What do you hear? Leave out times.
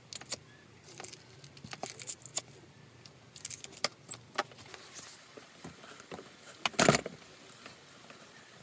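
Small hand tools being handled during leather stitching: scattered light clicks and rustles.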